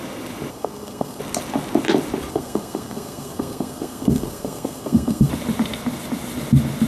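A spatula scoops cake batter into a glass bowl and stirs it, making soft wet squishing and light taps against the glass. A few louder knocks come in the second half.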